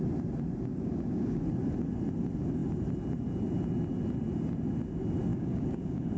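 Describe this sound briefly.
Steady drone of a high-wing airliner's engines and airflow, heard inside the passenger cabin in flight.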